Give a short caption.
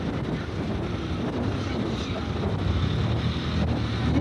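Busy city street ambience: car traffic running by, passers-by talking, and wind buffeting the microphone.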